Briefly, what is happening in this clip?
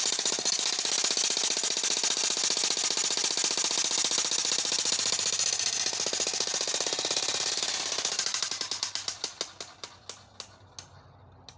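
Electric demolition hammer (jackhammer) pounding into rock in rapid, steady blows.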